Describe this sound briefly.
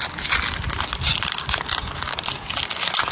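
Foil Pokémon booster-pack wrapper crinkling and tearing as it is opened by hand, a run of irregular crackles.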